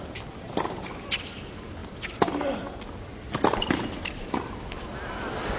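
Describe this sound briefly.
Tennis ball being struck by rackets and bouncing on a hard court during a rally.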